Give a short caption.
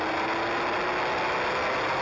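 Kawasaki inline-four sport motorcycle engine and exhaust on the move, heard close to the silencer, its revs rising and falling again and again through the bends over a steady rush of wind.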